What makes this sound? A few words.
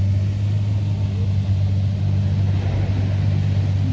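excavator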